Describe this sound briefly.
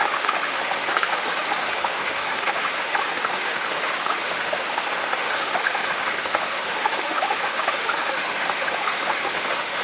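Small spring creek trickling over rocks: a steady babble of running water.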